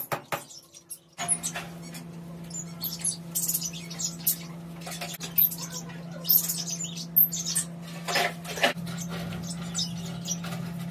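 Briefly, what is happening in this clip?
Small cage birds chirping in short, high, scattered calls over a steady low hum.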